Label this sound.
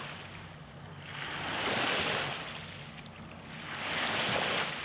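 waves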